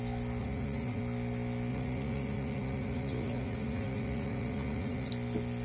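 Steady hum of an aquarium pump, with faint bubbling and trickling of water in the tank.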